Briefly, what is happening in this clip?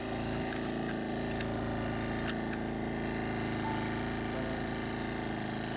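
Small outboard motor running steadily at idle.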